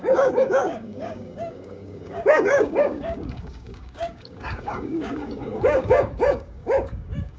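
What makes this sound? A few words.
dog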